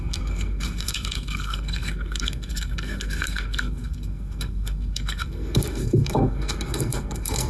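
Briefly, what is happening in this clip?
Small plastic clicks, scratches and rustles as a pick and fingers work switches loose from a Mercedes power seat switch housing.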